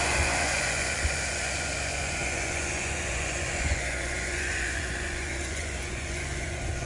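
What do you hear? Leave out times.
Sonalika Tiger 75 CRDI tractor's 75 hp diesel engine running under load while working soil with its implement, its pitch rising and falling.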